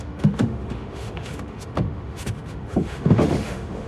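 Knocks and scuffs of a child climbing on a playground structure, picked up through the structure the phone rests on: a handful of short, irregular thumps and shuffles.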